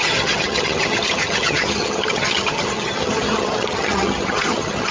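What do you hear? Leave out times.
Bees buzzing steadily around a nest in the ground, with scattered light clicks and rustles.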